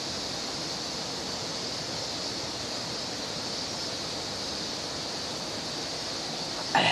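Steady rushing of a river, with a constant high hiss over it. Near the end, a short breathy voice sound falling in pitch.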